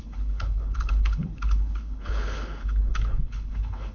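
Computer keyboard typing: a run of irregular key clicks as code is entered.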